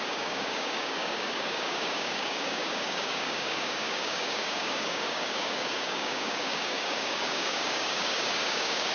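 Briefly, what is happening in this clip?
Wind rustling through the leaves and branches of the woods, a steady hiss that swells and eases gently.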